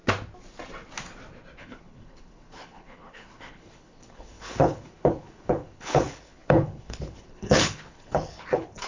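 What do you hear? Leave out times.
Golden retriever giving a run of short barks and whimpers.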